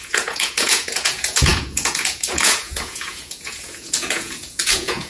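Clear plastic bag of dry cake mix crinkling in many quick crackles as it is squeezed and shaken out over a glass mixing bowl, with one dull knock about one and a half seconds in.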